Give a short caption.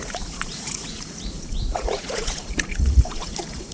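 Canoe paddling: a paddle dipping and splashing in the water in irregular strokes.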